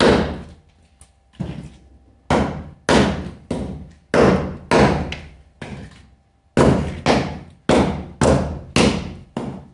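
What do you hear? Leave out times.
A medium-sized bushcraft knife chopping into a tree branch resting on a wooden stump.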